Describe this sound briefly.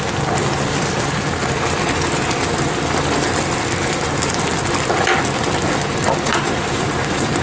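Pork chops, potatoes and onions bubbling in gravy in a skillet on high heat: a steady crackling hiss of boiling.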